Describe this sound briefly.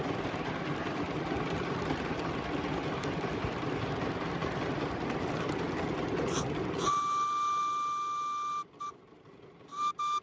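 Sweet Pea 5-inch gauge 0-4-2 live steam locomotive running along the track with a steady rushing noise.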